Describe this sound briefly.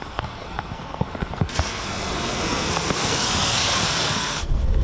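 Heavy rain pattering with scattered drop clicks.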